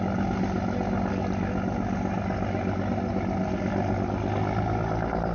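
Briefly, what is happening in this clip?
Diesel engines of the express passenger launch Soberanna running under way, a steady low drone.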